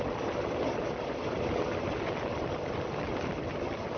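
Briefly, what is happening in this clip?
Thai diesel railcar running along the line, heard from on board.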